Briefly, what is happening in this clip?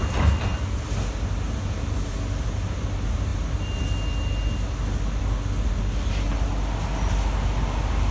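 Train doors closing inside a C151A metro car.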